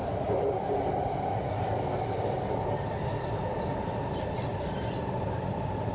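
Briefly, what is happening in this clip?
Siemens C651 metro train running at speed, heard from inside the carriage: a steady rumble with a constant whine.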